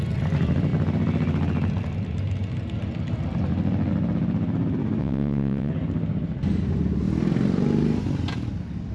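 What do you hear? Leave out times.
Motorcycle engines running as bikes ride past, a steady low rumble.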